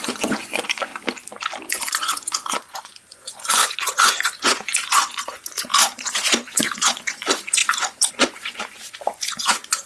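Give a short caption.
Close-miked wet eating sounds: slurping and chewing creamy cream-sauce pasta, with many small wet clicks and smacks of the mouth.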